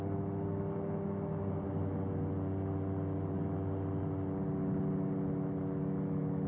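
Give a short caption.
BAD-12 Gyrotrainer gyroplane's engine and propeller droning steadily in flight, heard from inside the cabin.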